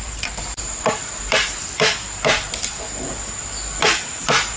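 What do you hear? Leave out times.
A mallet drives a steel chisel into a solid timber beam to chop out a mortise: sharp, separate knocks of wood on wood, often in quick runs of two or three, with short pauses between them.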